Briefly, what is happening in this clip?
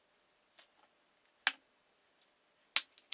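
Steel connecting rods and pistons from a BMW M52 engine build clinking and knocking against each other and the bench as the rods are fitted into the pistons. Sharp metallic clicks come in groups.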